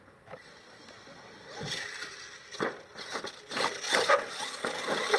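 Radio-controlled monster truck clattering over a wooden ramp and pallets: a run of irregular knocks and scrapes, ending in a loud crash as it tumbles over in the dirt.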